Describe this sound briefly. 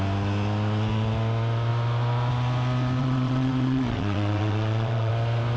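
Engine of a 400 cc Zongshen-built Kawasaki Z1000 replica motorcycle accelerating through the gears.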